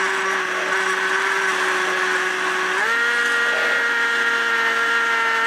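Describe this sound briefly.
Electric motor and propeller of a Multiplex EasyStar RC plane, heard from a camera on board, running with a steady whine.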